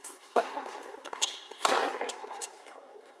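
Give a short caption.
Tennis balls struck with rackets and bouncing on the court during a baseline rally.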